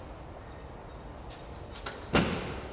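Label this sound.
door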